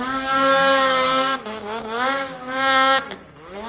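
Snowmobile engine revving high, its pitch dropping as the throttle is let off and climbing again as it is opened, twice.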